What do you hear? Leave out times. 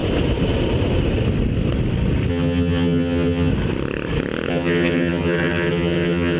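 Single-cylinder four-stroke enduro motorcycle running hard on a dirt track, heard from on the bike, with heavy wind rush on the microphone. The engine note rises and falls with the throttle, and there are scattered knocks from the rough surface.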